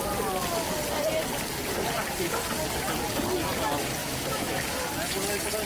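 Indistinct voices of several people talking, too unclear to make out, over a steady background hiss.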